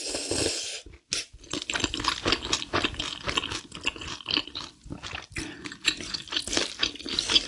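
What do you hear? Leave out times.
Close-miked slurping and chewing of saucy spicy black bean instant noodles.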